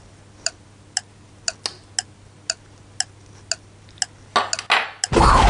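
Clock ticking, about two ticks a second. A louder, fuller sound cuts in near the end.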